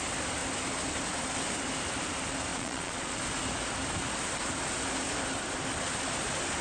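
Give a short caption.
Steady rush of water churning in a moving tour boat's wake, with a faint low engine hum coming and going underneath.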